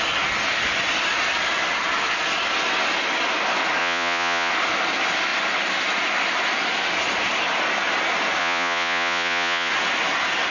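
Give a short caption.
Steady loud hiss of steam escaping from standing steam locomotive 35028 Clan Line, a rebuilt Southern Railway Merchant Navy class 4-6-2.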